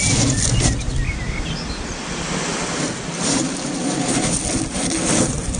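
Wind rumbling on the microphone over the wash of small waves on a sandy beach, with a louder hissing surge of surf about every three seconds.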